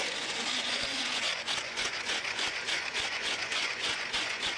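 Electric blender grinding Japanese spiny lobster heads into fishing chum: the shell breaks up as a dense, rapid crackling and crunching that runs without a break.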